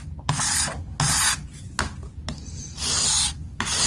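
Knife blade drawn across the 3000-grit side of a wetted 1000/3000 combination whetstone: a series of short scraping strokes with brief pauses between, as the edge is refined on the fine grit.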